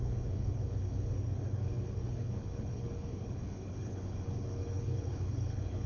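A steady low rumbling hum with faint steady whining tones above it, unchanging throughout.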